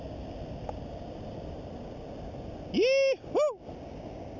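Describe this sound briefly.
Wind buffeting the microphone: a steady low rumble.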